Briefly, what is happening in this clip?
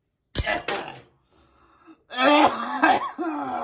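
A hand repeatedly slaps and smashes spilled rice and egg on a countertop, mixed with a person's wordless vocal noises.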